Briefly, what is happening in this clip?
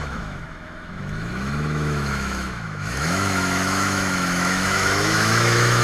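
1994 Suzuki Sidekick's four-cylinder engine revving hard as it churns through deep mud.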